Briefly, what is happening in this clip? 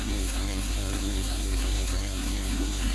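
Steady electrical mains hum with hiss from the recording, unchanging throughout, with no other sound standing out.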